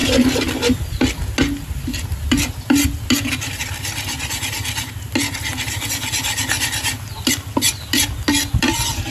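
Metal spatula scraping and clinking against a large metal wok in irregular strokes while palm sugar, garlic, lemongrass and chilli are stirred in hot oil, with a light sizzle underneath.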